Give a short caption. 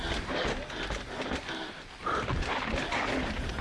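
Enduro motorcycle ridden over rough, rocky trail, heard from the rider's helmet camera: a rough low rumble with irregular knocks and clatter as the bike bounces over rocks.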